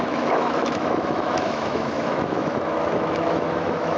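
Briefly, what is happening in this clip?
A canopied passenger speedboat's engine runs steadily at speed as the boat passes, a continuous hum whose pitch wavers slightly over a steady hiss of water and wind.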